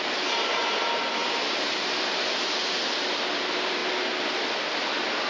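Steady, loud machinery noise in a working steel-fabrication shed, an even hiss with a couple of faint steady hum tones, while an electric overhead travelling crane runs with a suspended load.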